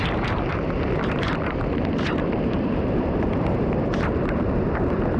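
Waterfall pouring straight onto the camera: a loud, steady rush of falling water with many splashes and spatters hitting the microphone.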